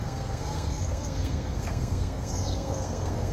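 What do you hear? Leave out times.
A bird chirping outdoors.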